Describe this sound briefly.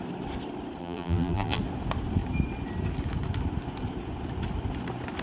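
Paper rustling and crinkling as a sheet of paper is folded and creased by hand, heard as scattered short clicks over a steady low background rumble.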